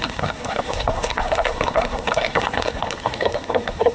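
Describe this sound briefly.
Silicone whisk stirring egg yolk batter in a glass bowl: wet swishing with rapid fine clicks against the glass, in two long stretches with a pause between them.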